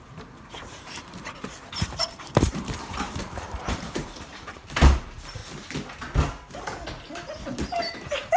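Dog whining excitedly in a quick run of short, rising-and-falling whimpers, starting about three quarters of the way through. This is a greeting from a dog that has been waiting at home. Before it, a door-latch click at the start and a few heavy thumps, the loudest about halfway through.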